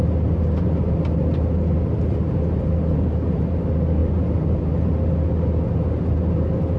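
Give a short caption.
Steady cabin noise inside an Airbus A320-232 in flight: the low rumble and drone of its IAE V2500 engines mixed with air rushing past the fuselage, with a faint constant hum and no change in level.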